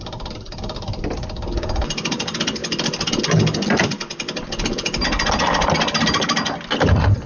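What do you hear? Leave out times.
Rattling and clanking of rigging and a hand winch while a trimaran's mast is being raised.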